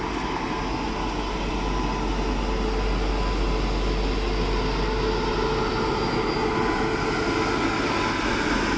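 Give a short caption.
Electric locomotive departing and rolling past close by.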